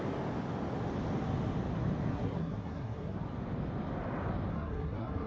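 Jet airliner's engines running as it climbs, a loud steady rumbling roar, after a brief click at the start.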